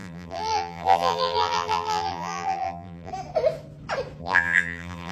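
Toddler laughing hysterically in rapid, high-pitched bursts, with one rising squeal about four and a half seconds in.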